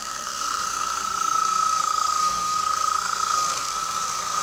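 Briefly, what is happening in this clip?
Electric drill motor clamped in a bench vise spinning a fine wire carding wheel with a steady high whine over a low hum, as a steel rifle barreled action is worked back and forth against the wheel. It is carding off the loose rust left after steaming, a stage of rust bluing.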